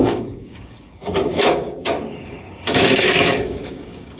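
Metal wire-mesh cage door clanking and rattling as it is unlatched and swung open. There are three loud clanks, the last a longer rattle of the mesh panel about three seconds in.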